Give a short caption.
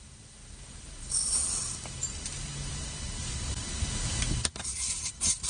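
A silicone spatula stirring granulated sugar in a glass bowl.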